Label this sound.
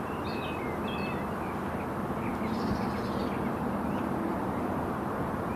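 bird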